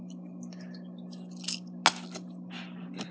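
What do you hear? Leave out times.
Fish food being handled to feed a fish: a few sharp clicks and small rattles of the food container and pellets.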